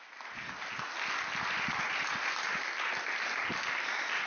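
Audience applauding, a dense patter of many hands clapping that fades in over the first half second.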